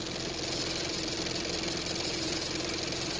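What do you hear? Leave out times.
Film projector running: a steady motor hum with a fast, fine clatter from the film moving through the gate.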